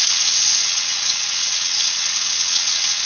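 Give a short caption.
Butter-cooked toast ingredients sizzling on a flat griddle: a steady high crackle with scattered sharp pops.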